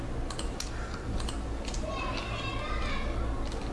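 A few sharp computer keyboard and mouse clicks in the first second and a half, over a steady low electrical hum.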